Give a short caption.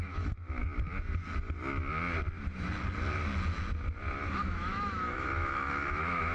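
Motocross dirt bike engine heard from a helmet-mounted camera, revving up and falling back again and again as the rider works through the gears, with wind buffeting and knocks from the rough track on the mic.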